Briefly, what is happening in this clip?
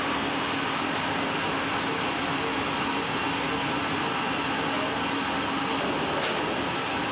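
Olive oil mill machinery running with a loud, steady drone and an even hum, with a few light clicks scattered through it.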